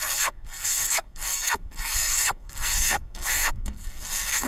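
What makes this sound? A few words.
fox whistle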